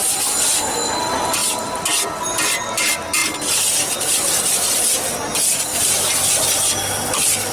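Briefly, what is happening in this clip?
Metal spatula scraping and stirring egg and shredded vegetables around a hot steel wok, with oil sizzling.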